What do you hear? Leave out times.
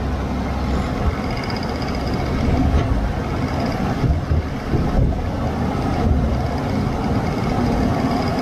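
Underbody road and driveline noise from a Land Rover Discovery 3 on the move: tyre and road rumble with the drive shaft spinning overhead.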